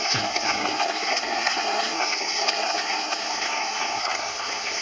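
A small engine running steadily at low speed, with scattered light clicks over it.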